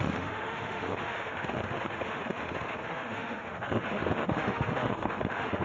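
Wind buffeting on a phone microphone carried at speed along a road: a loud, dense, crackling rush that grows rougher about three and a half seconds in.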